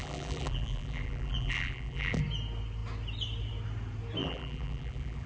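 Birds chirping faintly, short high calls scattered every second or so, over a steady low hum, with one sharp click about two and a half seconds in.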